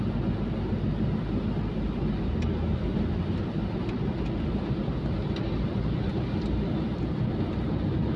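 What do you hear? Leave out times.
Road traffic.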